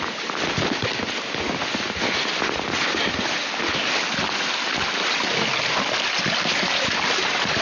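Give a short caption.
Footsteps crunching on a thin layer of snow over dry leaf litter, a dense crackle of many small irregular crunches.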